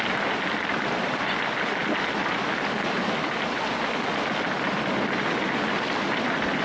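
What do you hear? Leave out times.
A large fire burning.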